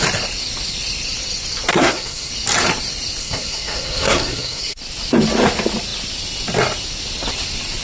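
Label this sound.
shovel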